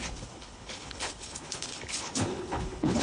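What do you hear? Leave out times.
Scattered light clicks and taps in a small room.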